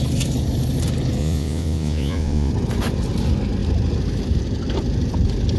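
A small fishing boat's motor running steadily at trolling speed, giving a low, even rumble, with a few light clicks over it.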